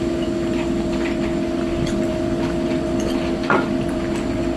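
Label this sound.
room hum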